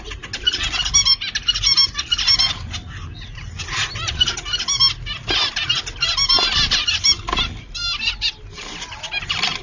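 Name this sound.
zebra finch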